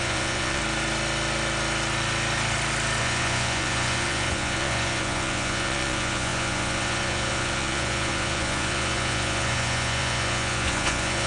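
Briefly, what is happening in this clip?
Huskee log splitter's small gas engine running steadily, with a few short knocks.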